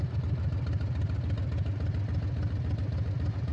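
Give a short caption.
Harley-Davidson Fat Boy Softail's 1340cc Evolution V-twin engine idling steadily.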